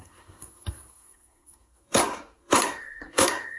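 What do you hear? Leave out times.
Strings of rapid pistol shots from an STI DVC-L .40 competition pistol, mostly fired in quick pairs with short pauses between strings. A few hits on steel targets ring briefly after the shots.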